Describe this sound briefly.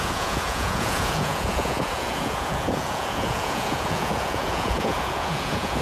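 Steady road and wind noise of a car travelling at speed on a motorway, heard from inside the car: a loud, even rush of tyres and air with a low rumble underneath.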